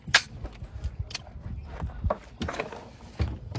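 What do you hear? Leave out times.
Gear being handled in a van's cargo area: irregular clicks, knocks and rattles of hard items being picked up and set down.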